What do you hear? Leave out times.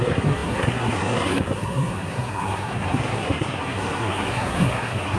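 Motorbike engine and road noise heard from on the moving bike, with a low steady hum throughout.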